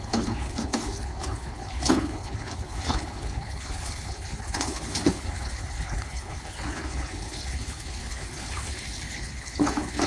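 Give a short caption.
Fried pomfret pieces going into a metal kadai of simmering curry gravy.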